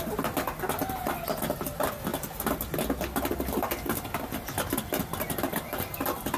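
Half-grown chickens pecking at feed: rapid, irregular clicks of beaks striking the feed, several a second, with a few soft short clucks.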